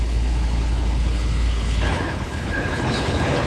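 Traffic on a busy city road, cars and auto-rickshaws running past, with a steady low rumble that stops suddenly a little past halfway.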